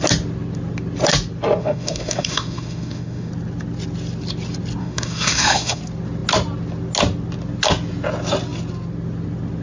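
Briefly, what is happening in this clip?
Thick glossy slime being stirred in a jar, poured out and pressed with fingers, giving a series of sharp sticky pops and small crackles.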